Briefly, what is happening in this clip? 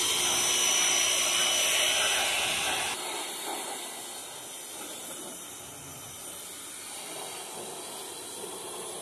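Pressure washer running and spraying: a steady motor hum under a loud hiss of water.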